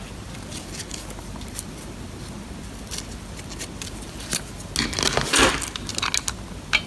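Handling noise from a ribbon-wrapped headband and satin ribbon flowers: a few faint clicks, then a cluster of sharper clicks and rustles a little past halfway, loudest about five seconds in.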